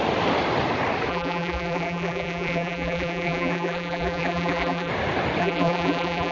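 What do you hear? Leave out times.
Small sea waves breaking and washing over a rocky shore in a steady surf, swelling and easing, with wind buffeting the phone's microphone.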